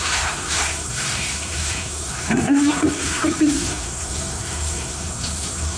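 Handheld shower head spraying water onto a cat's wet fur, with a steady hiss of running water. About two and a half seconds in, a few short, low voice-like sounds.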